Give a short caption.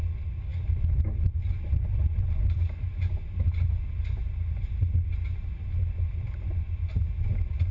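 Scale RC crawler driving over a rough, muddy trail, heard from the body-mounted camera: a steady low rumble of motor and drivetrain vibration, with frequent small clicks and knocks from the chassis over bumps.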